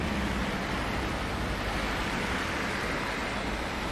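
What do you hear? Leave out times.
Road traffic on a wet street: the steady hiss of tyres on wet tarmac.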